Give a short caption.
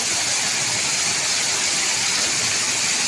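Waterfall pouring into a rock plunge pool: a steady rush of falling water, brightest in the hiss.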